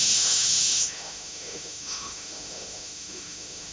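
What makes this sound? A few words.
hiss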